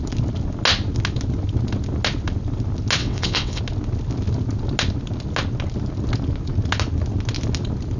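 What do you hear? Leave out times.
Fire burning in a fireplace: a steady low rumble of flames with irregular sharp crackles and pops.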